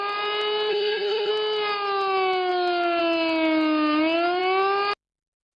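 A siren wailing in one long tone whose pitch sags slowly and then rises again, cutting off abruptly about four and a half seconds in.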